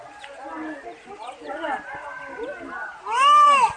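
One loud, arched, meow-like call from a black, yellow-billed bird, probably a myna, a little after two and a half seconds in. It rises then falls in pitch and lasts about half a second, over faint distant voices.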